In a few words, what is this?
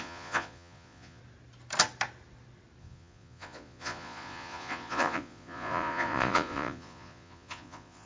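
disc tray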